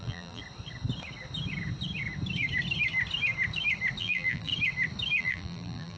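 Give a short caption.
Night insect chorus of crickets trilling steadily, with a bird singing four runs of quick down-slurred notes.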